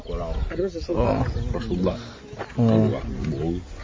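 A man talking in a low, drawn-out voice, with no other sound standing out.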